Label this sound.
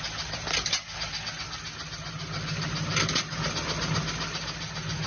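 stationary engine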